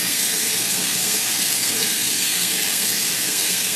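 Tap running steadily into a sink, a constant even hiss of water.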